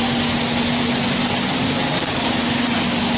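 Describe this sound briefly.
Scania K320 IA articulated bus's engine running with a steady drone as the bus creeps forward at low speed.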